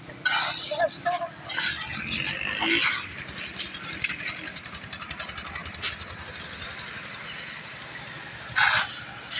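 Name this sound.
shovel gravel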